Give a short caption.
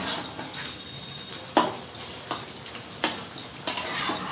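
Metal spatula scraping and knocking against a metal kadai as chicken in yogurt masala is stirred.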